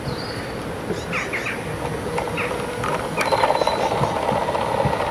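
Small birds chirping in short repeated calls. From about halfway through, a garden-railway model train's motor and wheels run on the track with a steady hum, growing a little louder as it comes closer.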